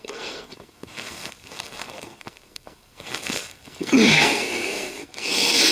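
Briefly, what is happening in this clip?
A man grunting and moaning with effort while lifting through a set of side lateral raises, with hard breathing between.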